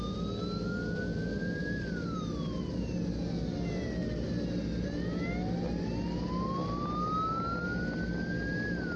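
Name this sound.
siren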